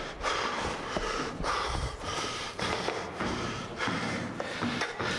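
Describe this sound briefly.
A man panting heavily, out of breath from running up flights of stairs.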